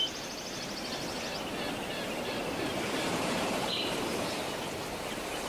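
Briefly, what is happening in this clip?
Forest ambience of a soundtrack.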